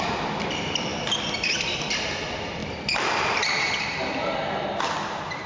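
Badminton match play in a sports hall: sneakers squeaking repeatedly on the court floor and sharp racket strikes on the shuttlecock, a louder one about two-thirds of the way through, over steady spectator chatter.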